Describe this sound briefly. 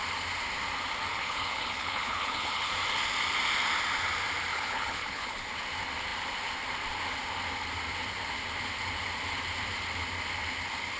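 Sea surf washing and breaking in shallow water, a steady rushing wash that swells and eases gently, with a low wind rumble on the microphone underneath.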